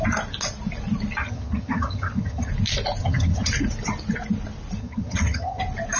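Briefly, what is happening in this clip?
Malpuas frying in hot oil in a pan, the oil crackling with scattered sharp pops, and a few clicks as a slotted spoon and wooden spatula lift them out.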